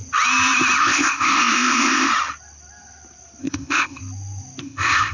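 Remote-control toy excavator's electric motors and gears whirring in two bursts of about a second each as the arm moves, with shorter, quieter whirs near the end.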